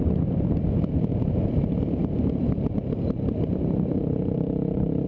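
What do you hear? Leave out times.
Off-road vehicle engine running loud and close.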